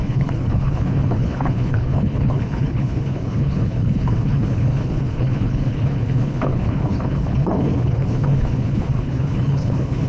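Steady low drone of a large ship's engines under way. Two short, sharper sounds stand out about two-thirds of the way through.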